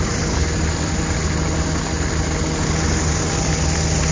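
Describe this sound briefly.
CLAAS Crop Tiger 40 combine harvester running steadily while its unloading auger empties maize grain into a tractor trolley: a constant low engine hum of unchanging pitch, with a rushing hiss from the working machinery.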